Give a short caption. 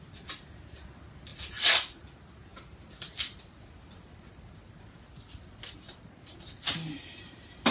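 Dry onion skin being peeled off by hand, crackling and rustling in short scattered bursts, with a few sharp clicks and knocks.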